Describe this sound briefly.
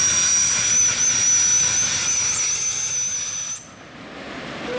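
Heisler No. 6 geared steam locomotive working hard, a steady rush of exhaust and steam hiss with a thin high-pitched squeal over it.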